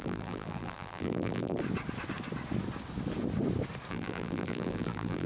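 German shepherd panting as it walks, a run of quick breaths uneven in loudness.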